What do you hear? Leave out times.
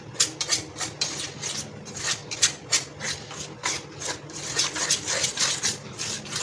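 Coil-spring wire whisk stirring dry flour in a stainless steel bowl.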